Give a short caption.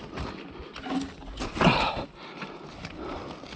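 Footsteps on loose, dry forest ground and the clatter of a mountain bike being handled and set down beside a fallen log, in irregular knocks and scuffs.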